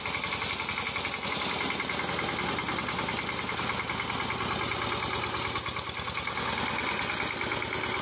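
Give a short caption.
Small engine of a homemade jerico-style mini tractor running steadily at idle with a fast, even firing beat.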